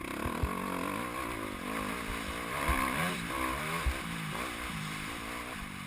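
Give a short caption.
Motocross bike engine heard from the rider's helmet camera, its revs rising and falling again and again as the rider accelerates, shifts and backs off around the dirt track.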